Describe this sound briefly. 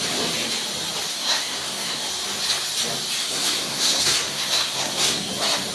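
Pressure washer running, its jet hissing as it sprays water onto a window air conditioner's coil fins and fan housing. The spray stops and starts again several times.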